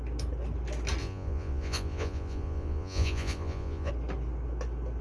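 Plastic toy pieces clicking and knocking as they are handled: scattered, irregular light taps, a little cluster of them about two and a half seconds in, over a steady low hum.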